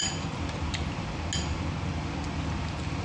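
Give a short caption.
A metal spoon clinking against a ceramic bowl.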